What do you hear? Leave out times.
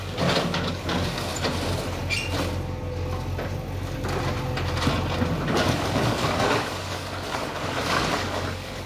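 Heavy diesel earthmover engine running steadily with a held whine.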